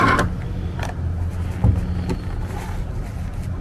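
Handling noise: a short scraping rustle at the start, then a single sharp click a little under two seconds in, over a steady low hum.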